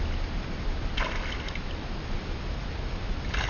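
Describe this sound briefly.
Water sloshing against a plastic kayak hull.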